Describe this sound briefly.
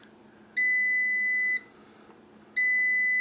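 Glass-bowl air fryer finishing its cook cycle.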